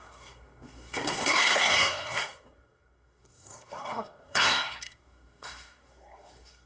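Stainless steel pot and lid clanking: a ringing clank, then a longer loud scraping clatter about a second in, and another sharp ringing clang about four seconds in, as the lid is taken off the pot and handled.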